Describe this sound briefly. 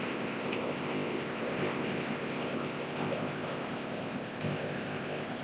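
Swollen, muddy river in flood rushing over rocks in rapids: a steady rushing of fast water.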